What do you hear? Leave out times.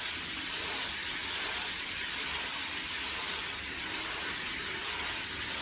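Handheld shower head spraying water onto a dog's coat and into a tub of bathwater: a steady hiss.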